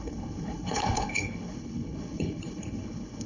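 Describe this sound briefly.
Knife and fork cutting a soft baked stuffed aubergine on a ceramic plate: a few light clicks and scrapes of metal on the plate.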